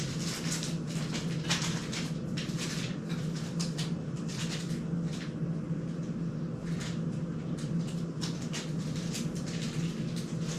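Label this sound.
handling noise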